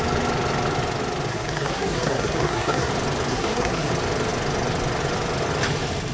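Film projector and its platter running: a steady mechanical whir with a fluttering low rattle and a set of steady hum tones. A sharp click about five and a half seconds in, after which the hum tones fade out.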